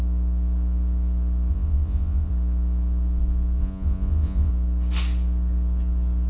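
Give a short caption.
Steady low electrical hum with a stack of higher overtones, unchanging throughout.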